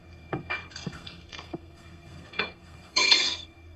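Dishes and utensils clattering as kitchen work goes on: a string of light clinks and knocks, then a louder clatter with a ringing tone about three seconds in.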